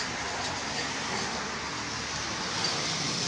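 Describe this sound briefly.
A motor vehicle going by on the road.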